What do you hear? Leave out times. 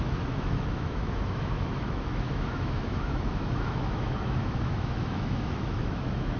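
City street tram and traffic.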